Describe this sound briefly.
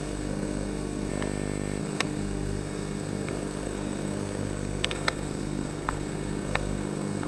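Steady machine hum at one constant pitch that never rises or falls, with a few faint clicks.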